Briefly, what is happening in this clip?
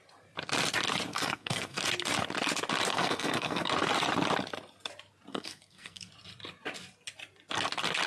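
Crinkling and crackling of a Bingo potato chips packet as it is opened and the chips are tipped out onto a wooden tray, in three bursts with short pauses between.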